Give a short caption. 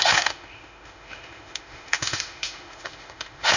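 Airsoft rifle fire on full auto.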